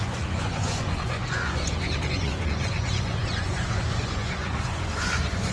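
Outdoor background with a steady low rumble and a few short, faint animal calls.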